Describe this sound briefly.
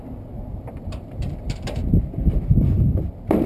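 The plastic back cover of a flat-screen TV being worked loose.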